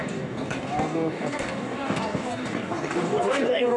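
Football being kicked during a small-sided match on artificial turf: several sharp kicks or knocks spread across a few seconds, over the voices of players and spectators, with shouting near the end.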